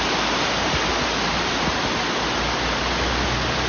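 Steady rushing of a swollen river flowing over stones below a bridge. A low rumble joins in near the end.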